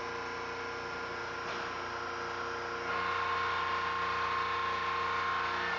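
Hydraulic power unit of a home-built hydraulic crane, an electric motor and pump, running with a steady hum. About three seconds in it gets louder and a higher whine comes in as the pump works under load while the boom is raised.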